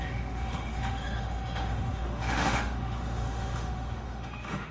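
BEC819 DENCHA battery-electric train heard from the cab: a steady low hum with a steady whine over it, and a short burst of hissing air about two and a half seconds in.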